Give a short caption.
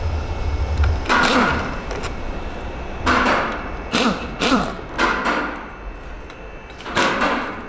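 Metal hand tools knocking and clattering against a car engine as it is unbolted and stripped down: short sharp clanks at irregular intervals, some ringing briefly.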